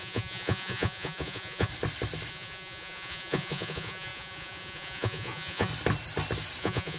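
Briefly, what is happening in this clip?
Sliced pork, ginger and garlic sizzling in hot oil in a nonstick frying pan as they are sautéed, with a nylon spatula scraping and tapping against the pan at irregular intervals while stirring.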